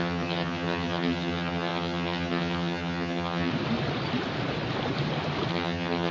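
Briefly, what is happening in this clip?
Virgin River flowing: a steady, even rush of moving water.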